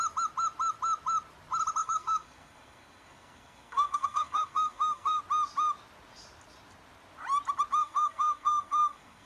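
Zebra dove (perkutut) calling in three runs of rapid, evenly repeated cooing notes, over a faint steady rush of flowing water.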